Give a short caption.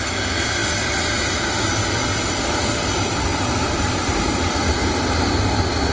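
Avro RJ100's four turbofan engines running at low power as the airliner taxis after landing: a steady jet whine over a constant rush of noise.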